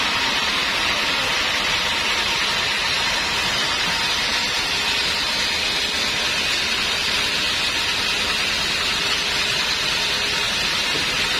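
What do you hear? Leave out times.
Sawmill band saw ripping a teak log lengthwise on its carriage: a steady hiss of the blade through the wood with a constant high whine.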